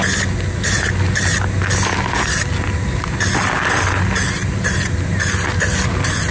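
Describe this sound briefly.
Aerosol spray-paint can fired through a clip-on trigger handle, hissing in many short bursts as paint is laid on a masked alloy wheel.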